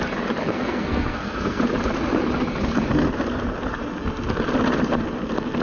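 Mountain bike rolling fast over a rocky trail: tyres grinding over loose stones, with a dense run of small knocks and rattles from the bike over the bumps.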